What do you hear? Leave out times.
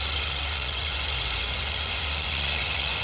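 Diesel engine of a timber forwarder running steadily as its hydraulic crane loads logs.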